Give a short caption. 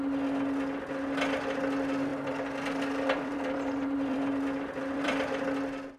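Boat crane hoist running with a steady hum and mechanical rattle while lowering a slung wooden powerboat.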